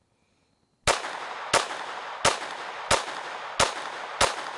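Glock pistol with an Advantage Arms .22 LR conversion kit firing single shots at a steady pace, about 0.7 s apart. Six shots, starting about a second in.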